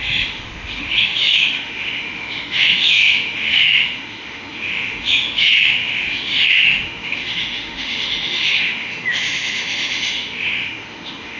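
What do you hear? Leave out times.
Birds chirping and chattering in a string of short, high bursts, one after another with brief gaps.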